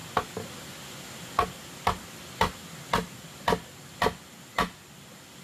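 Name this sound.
tool strikes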